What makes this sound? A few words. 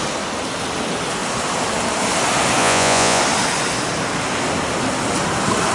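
ocean waves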